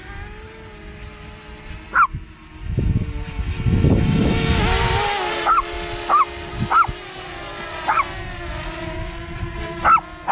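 DJI Mavic Mini drone's propellers humming steadily, the pitch dipping slightly now and then, while a dog barks at it about seven times in short single barks, mostly in the second half. About three seconds in, a rush of noise swells and fades over a couple of seconds.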